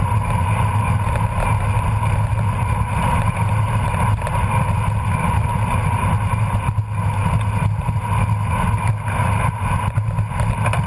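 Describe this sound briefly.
Steady wind rush and road noise from a road bicycle riding at about 24 mph on asphalt, heard through a bike-mounted camera's microphone, with a constant low rumble.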